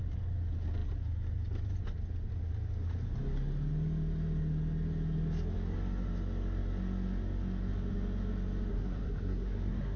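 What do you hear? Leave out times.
A vehicle's engine running hard while being driven, its pitch rising and falling with the throttle.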